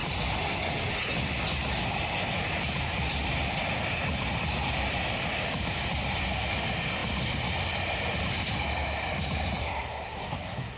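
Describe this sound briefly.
Container wagons of a freight train rolling past on the track, wheels clicking over the rail joints.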